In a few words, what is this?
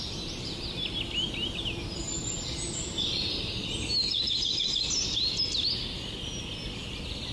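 birds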